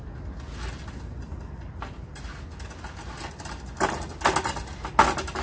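Soft copper brake pipe being straightened by hand, sliding and rattling against the workbench: little sound at first, then a few short scraping rattles over the last two seconds.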